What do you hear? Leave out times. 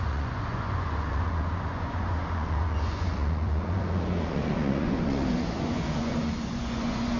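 City street traffic: cars and buses passing with engines running, a steady rumble of road noise.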